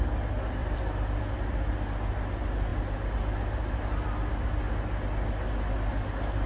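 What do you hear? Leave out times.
Class 150 diesel multiple unit drawing slowly into a station, its engines giving a steady low rumble with a faint hum.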